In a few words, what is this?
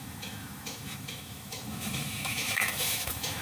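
ticking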